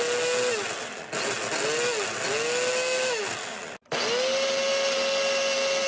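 Electric countertop blender whirring through an egg-and-oil mixture to make mayonnaise. The motor runs in three short bursts, its whine rising at each start and falling at each stop. It cuts out briefly about four seconds in, then runs steadily.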